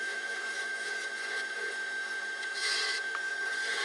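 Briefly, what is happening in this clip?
Wood lathe running with a steady whine while a small homemade turning tool, re-ground from a worn 3/8-inch gouge, cuts a spindle of pallet wood in several hissing passes.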